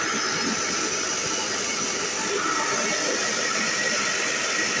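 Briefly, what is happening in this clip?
Small electric rice mill hulling paddy, running with a loud, steady hissing machine noise.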